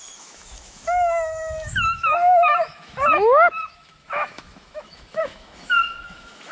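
A pack of deer hounds baying, several dogs calling over one another. A long drawn-out howl comes about a second in, rising yelps follow around three seconds, and short barks come after.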